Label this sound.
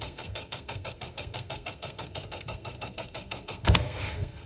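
cassette recorder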